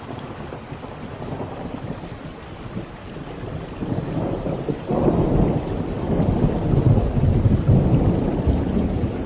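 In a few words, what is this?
thunderstorm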